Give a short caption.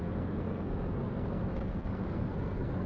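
Loud wind rushing over the microphone of a camera on a moving 2010 Triumph Bonneville T100, with the bike's air-cooled parallel-twin engine holding a steady low hum underneath.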